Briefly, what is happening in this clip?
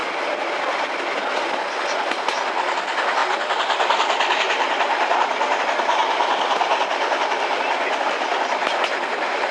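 Metre-gauge Brocken steam railway train running along the line, heard from on board.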